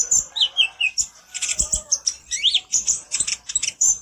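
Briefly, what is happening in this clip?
Male van Hasselt's sunbird (kolibri ninja) singing: a rapid, incessant chatter of very high, thin twittering notes mixed with quick downward-sweeping chips and sharp ticks.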